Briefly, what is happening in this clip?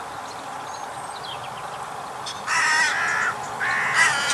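Crows cawing over and over.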